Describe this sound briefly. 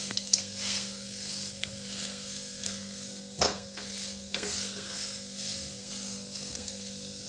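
Silicone spatula stirring and scraping a sticky date-and-nut mixture in a nonstick pan in repeated soft swishes, over a faint sizzle of ghee on low heat.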